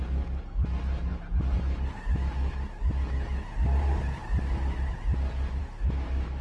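Film chase-scene soundtrack played in reverse: vehicle engine and tyre noise over a rhythmically pulsing deep bass with regular sharp hits.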